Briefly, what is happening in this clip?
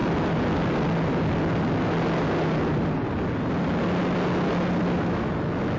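RC airplane's motor and propeller, picked up by a phone taped under the fuselage in flight, under a heavy rush of wind on the microphone. The motor's hum steps up and down in pitch several times as the throttle changes.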